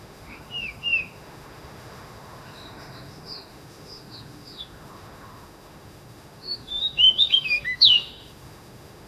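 Magpie-robin singing in short phrases of quick, sweet whistled notes. A run of falling notes comes in the middle, and a louder, rapid burst of notes comes near the end.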